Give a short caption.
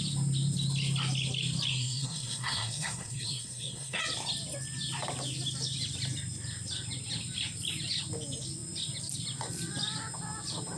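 Diesel poured into the fuel tank of a Kubota ER65 engine.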